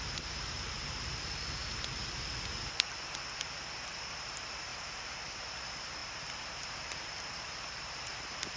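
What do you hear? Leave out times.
Steady high-pitched insect chirring.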